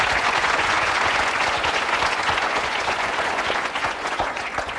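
Studio audience applauding, the clapping dying away near the end.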